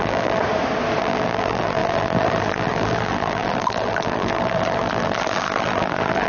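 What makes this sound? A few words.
boat engine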